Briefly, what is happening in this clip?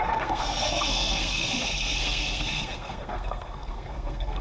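Underwater breathing through a scuba regulator.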